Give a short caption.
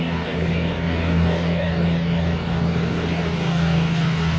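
Heavy diesel engine of an approaching tractor-trailer running steadily with a deep, constant drone.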